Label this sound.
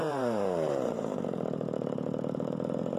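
chainsaw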